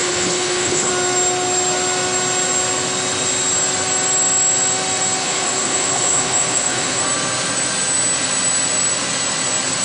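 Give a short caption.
DIY turbocharger-based gas-turbine jet engine running loud: a steady rush of noise with a high whine.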